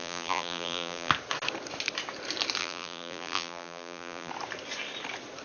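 Forest ambience: scattered sharp clicks and crackles over a steady hiss, with a louder snap about a second in.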